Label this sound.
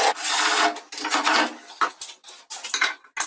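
wood rubbing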